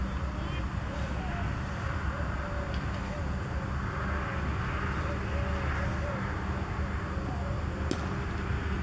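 A single sharp crack about seven and a half seconds in, a cricket bat striking the ball, over a steady low outdoor rumble.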